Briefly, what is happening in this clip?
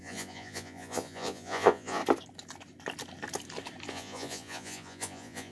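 Dog eating soft food of rice and shredded chicken from a plastic bowl: irregular wet chewing, licking and smacking, with a few louder sharp knocks scattered through.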